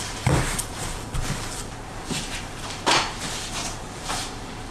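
Wooden rolling pin knocking against a wooden pastry board while dough is rolled out, four short knocks, the loudest about half a second in and about three seconds in.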